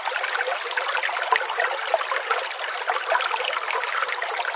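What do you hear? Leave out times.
Stream water trickling and babbling steadily.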